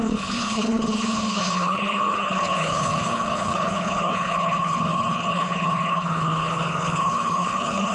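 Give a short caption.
Eachine Wizard X220 racing quadcopter's four brushless motors and propellers whining, close up from the onboard camera, the pitch rising and falling as the throttle changes through rolls and dives.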